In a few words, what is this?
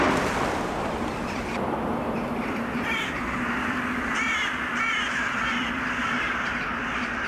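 crow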